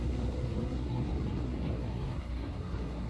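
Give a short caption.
Mercedes-Benz Citaro O530 LE bus's 12-litre OM457hLA inline-six diesel heard from inside the passenger cabin, pulling under load through its ZF Ecolife automatic gearbox.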